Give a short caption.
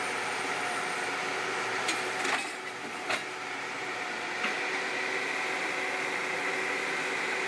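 A heavy crushing machine runs steadily with a droning, whining hum as the motorcycles are destroyed. Several louder noisy stretches break through.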